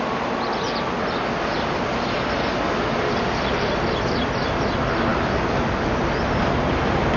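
Wind blowing across the camcorder microphone: a steady rushing noise, with the distant hum of port and city traffic beneath it.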